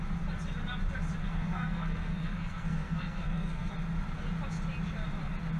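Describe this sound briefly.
Tyne & Wear Metro electric train running at steady speed, heard from the driver's cab.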